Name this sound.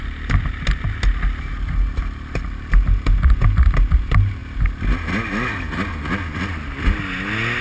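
snowmobile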